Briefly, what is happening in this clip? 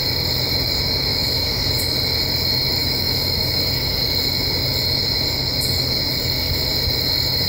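Crickets trilling in a steady night chorus over a low rumble.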